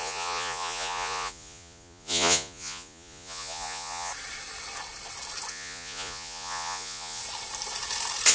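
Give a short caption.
Water running from a tap into a sink while small brass blow torch parts are scrubbed under the stream with a brush, with a few clicks and knocks.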